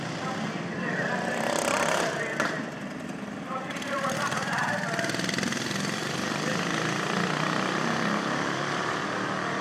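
Racing ride-on lawn mower engines running past, with a loud rush about one and a half seconds in and a sharp knock a moment later, then a steady engine drone whose pitch wavers.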